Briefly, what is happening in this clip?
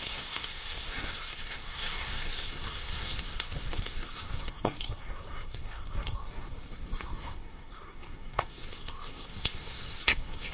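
Food sizzling in hot oil in a cooking pan while a spoon stirs it, with repeated clicks and knocks of the spoon against the pan.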